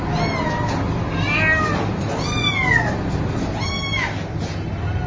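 Cat meowing repeatedly: about five drawn-out meows, each rising and falling in pitch, roughly a second apart.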